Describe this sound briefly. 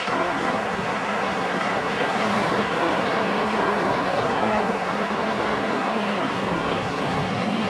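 A TU7 narrow-gauge diesel locomotive and its passenger coaches passing close by, the wheels clicking over the rail joints in a long run of irregular clacks.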